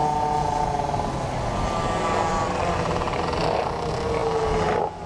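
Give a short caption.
Minimoto's small two-stroke engine heard onboard, whining at high revs with its pitch sagging slowly.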